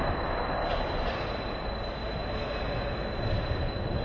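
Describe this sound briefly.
Steady rumbling hiss of an indoor ice hockey rink during play, with a thin high whine throughout.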